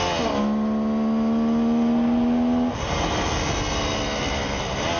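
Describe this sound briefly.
1972 Kawasaki H2's 750 cc two-stroke three-cylinder engine being ridden hard.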